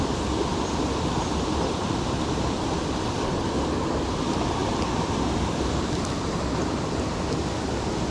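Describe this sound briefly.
Mountain stream rushing steadily.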